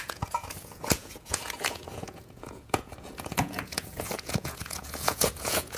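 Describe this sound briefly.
Blue painter's tape being peeled off the back of a carved wooden piece and balled up: a continuous crackling, tearing and crinkling.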